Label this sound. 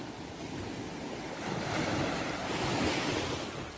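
ocean waves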